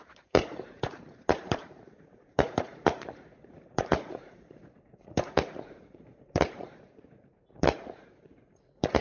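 Happy Family XTEAM 16-shot 200-gram consumer firework cake firing: a string of sharp bangs as the tubes launch and the shells burst, about one or two a second and sometimes in quick pairs, each with a short echo.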